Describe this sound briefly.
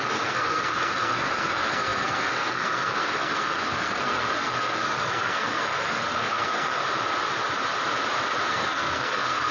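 Steady, even rushing of a flooded river torrent of muddy brown water running through vegetation, unchanging throughout.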